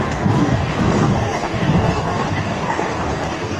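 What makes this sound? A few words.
train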